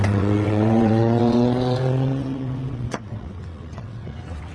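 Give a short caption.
A motor vehicle drives past, its engine note rising as it accelerates.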